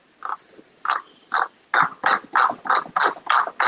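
A series of short, evenly spaced taps or clicks, about three a second, growing louder toward the end.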